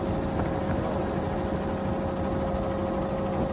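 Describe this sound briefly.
Helicopter in flight, heard from inside the cabin with the doors off: a steady rotor and engine noise carrying a constant high whine.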